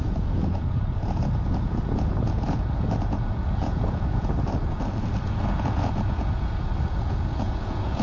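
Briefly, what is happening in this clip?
Loud, steady wind rush buffeting the microphone of a bicycle-mounted camera on a fast downhill run.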